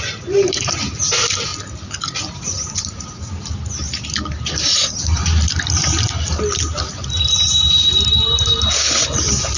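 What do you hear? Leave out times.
Fingers mixing and scooping wet panta bhat (rice soaked in water) on a steel plate: a run of wet squelches, drips and sharp clicks of fingers and rice against the metal.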